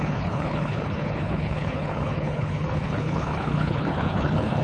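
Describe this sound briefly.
A steady low engine drone over a constant outdoor hiss, with no change through the cut from the bridge view to the patrol boats.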